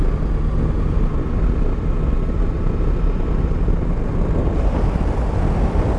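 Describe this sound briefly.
Yamaha Tracer 9 GT's 890 cc inline-triple engine running steadily at road speed, under heavy wind rumble.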